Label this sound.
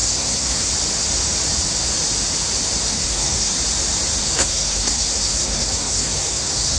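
slingshot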